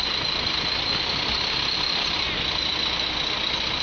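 Heavy vehicle's engine idling steadily, with a constant high-pitched whine over it.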